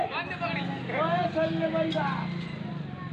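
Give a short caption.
Raised voices of the performers calling out over crowd chatter, with a steady low hum running underneath.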